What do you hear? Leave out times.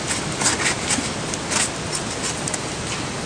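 Cloth rag rubbing over a cast-iron brake caliper half in brisk back-and-forth strokes, wiping off vinegar-softened rust and dirt.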